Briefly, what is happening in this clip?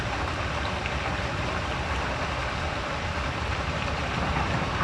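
Steady running brook water.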